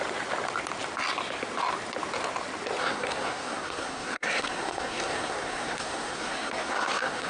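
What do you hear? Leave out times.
Crab curry cooking in a wok over a wood fire: a steady sizzling hiss with scattered sharp clicks and scrapes from the spatula stirring the crab pieces.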